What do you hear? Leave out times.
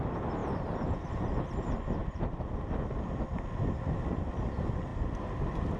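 Wind buffeting the microphone of a camera carried on a moving mountain bike, over steady tyre and road rumble from riding on pavement.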